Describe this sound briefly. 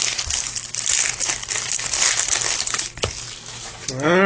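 Foil trading-card pack wrappers crinkling and tearing as packs are ripped open, with cards being shuffled and stacked, in irregular crackly rustles.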